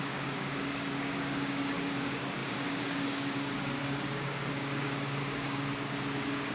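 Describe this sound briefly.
Steady hum and airy fan rush of a walk-in flower cooler's refrigeration unit, with a low drone that holds throughout.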